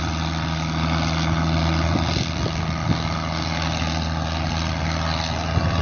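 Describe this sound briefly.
Belarus 510 tractor's diesel engine running steadily at high load while pulling a disc harrow, pouring out black smoke. Voices of a crowd shouting over it.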